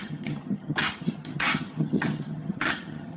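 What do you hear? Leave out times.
Hockey stick blade clacking against the concrete and a small street hockey puck as a skater stickhandles.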